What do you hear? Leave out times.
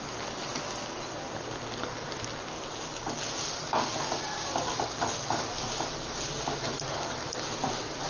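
Onions and mushrooms frying in a nonstick pan with a steady, quiet sizzle.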